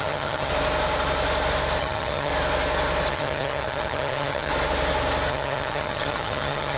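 Boat's engine running steadily, heard on board: a constant drone with a low rumble and a steady hum.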